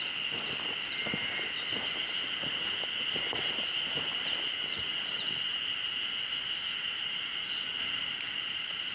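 A steady high-pitched insect drone with short bird chirps over it, and footsteps on a leaf-littered forest trail. A single sharp click stands out a little before three and a half seconds in.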